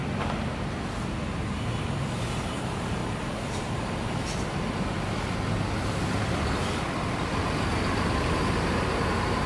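Diesel engine of a large intercity coach running steadily as the bus pulls out and drives slowly past.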